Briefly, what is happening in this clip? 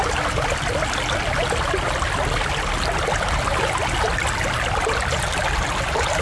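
Shallow stream running over stones: a steady rush of water with small gurgles.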